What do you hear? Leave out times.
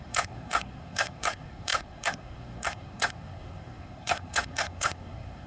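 Laptop keyboard keystrokes: single key presses spaced apart.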